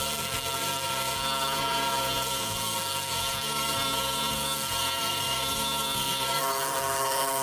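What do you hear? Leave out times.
AC TIG welding arc on aluminum from a Miller Dynasty 350, set to a 135 Hz AC frequency at around 300 amps for a root pass.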